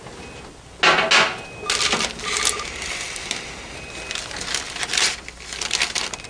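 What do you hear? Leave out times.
A telephone ringing in short paired rings, mixed with rustling and clattering handling noises.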